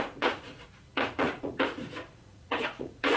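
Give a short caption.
Chalk writing on a green chalkboard: a quick, irregular series of short, sharp strokes and taps, each starting hard and dying away fast.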